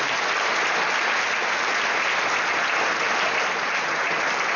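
Audience applauding steadily, a dense sustained clapping from a seated banquet crowd.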